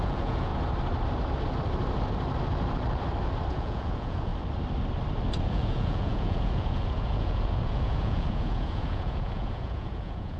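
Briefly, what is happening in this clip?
Toyota LandCruiser 76 series V8 turbo-diesel driving on a gravel road, its engine and tyre noise heard close beside the front wheel.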